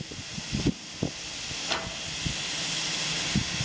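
Steam hissing steadily from the open cylinder drain cocks of a Swedish SJ class B steam locomotive, with irregular low thumps underneath.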